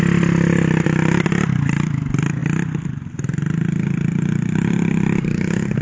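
Small motorcycle engine running under throttle close by. It eases off briefly about halfway through, then picks up again.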